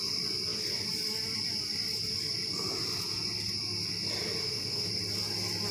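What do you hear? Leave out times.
Crickets chirring at night in one steady, unbroken high-pitched drone, with a faint low hum beneath.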